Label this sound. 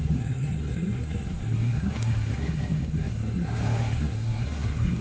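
boat motor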